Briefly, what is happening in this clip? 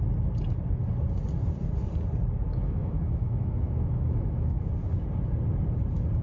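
Steady low rumble of a car driving slowly, heard from inside the cabin, its tyres running over a wooden bridge deck.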